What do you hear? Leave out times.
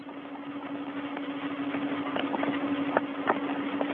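Space-to-ground radio channel left open: a steady hiss and a low hum, with a few faint clicks.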